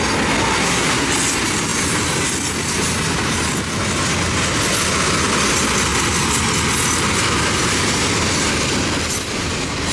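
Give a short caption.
CSX freight train cars rolling past. The wheels clack over the rail joints, with a thin, high-pitched wheel squeal at times.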